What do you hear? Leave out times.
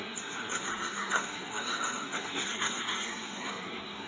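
Manual toothbrush scrubbing teeth.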